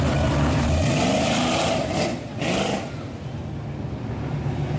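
Open-exhaust drag car, a first-generation Chevrolet Camaro, driving close past with its engine running loud. From about a second in the engine rises in pitch as the car accelerates away, and the sound drops off after about three seconds.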